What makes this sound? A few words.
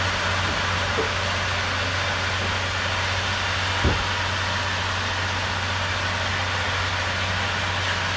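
truck engine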